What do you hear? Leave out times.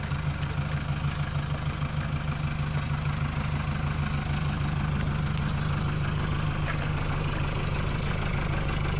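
An engine running steadily at idle, a low hum with an even, fast pulsing.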